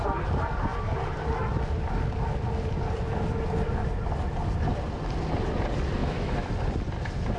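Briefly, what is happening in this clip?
Wind buffeting the microphone over the rumble and rattle of a cyclocross bike rolling at speed across grass, brick paving and leaf-covered dirt. The noise is steady, with the weight in the low rumble.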